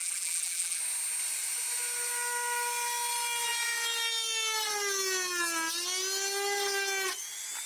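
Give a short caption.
Mini rotary tool (mini drill) running at high speed, drilling into a block of wood with a thick bit.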